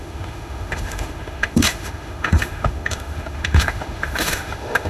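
Steel shovels digging into dirt around a thick tree root: short, sharp scrapes and knocks at irregular intervals.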